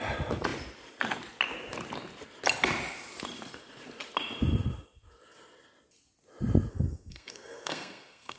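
Irregular scuffs and knocks of a person scrambling over rock, with heavy breathing.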